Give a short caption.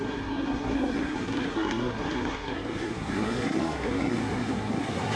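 Dirt bike engine running hard, heard from on the bike, its pitch rising and falling continuously as the throttle is worked along a rough single-track trail.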